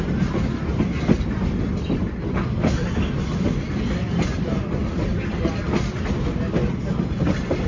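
Ride noise aboard a moving passenger train: a steady low rumble of wheels on track, with irregular clicks and knocks as the wheels pass over rail joints.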